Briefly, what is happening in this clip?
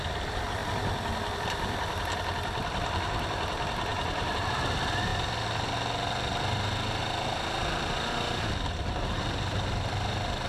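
Car driving on a wet road, heard from inside the cabin: a steady drone of engine and tyre noise, with the engine note rising and falling now and then.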